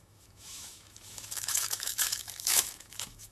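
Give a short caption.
Foil wrapper of a 2023 Topps Finest baseball card pack being torn open and crinkled by hand.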